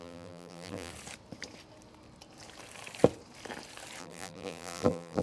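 Gloved hands kneading and squishing a raw ground-meat meatloaf mixture in a stainless steel bowl: soft, wet squelches and crackles, with a sharper squelch about three seconds in and two more near the end.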